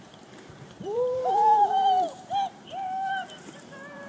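A dog whining and yelping in high-pitched drawn-out cries, one long cry followed by two shorter ones, starting about a second in. It is the excited cry of a trailing dog that has just reached the person it was tracking.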